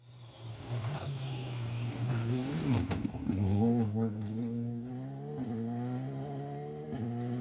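Rally car engine revving hard, its note rising and falling as the car slides through a gravel corner, with tyres spraying gravel and a sharp crack about three seconds in. The sound starts just under half a second in and eases off near the end.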